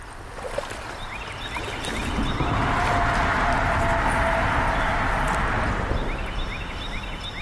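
A vehicle passing by: a rush of road noise that builds and fades over about four seconds, with a steady hum in it.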